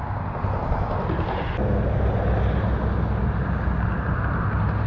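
Low, steady rumble of a passing motor vehicle, growing louder about two seconds in.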